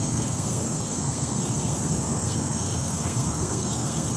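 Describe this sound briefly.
Park ambience: a steady, high insect chorus, with many short bird chirps scattered through it over a low, even city rumble.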